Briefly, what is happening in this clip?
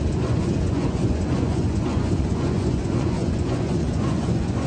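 Automatic flatbed die-cutting machine running at speed, close to 7,000 sheets an hour: a steady, fast mechanical clatter from its sheet feeding and cutting cycle.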